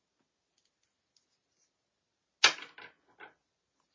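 A sharp plastic click, then three fainter ticks within the next second, as a small nail-art paint bottle and its cap are handled while switching from black to white paint.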